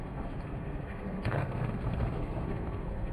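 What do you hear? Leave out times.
Kick scooter wheels rolling on concrete ramps, with irregular clacks and knocks of scooters landing and hitting the surface.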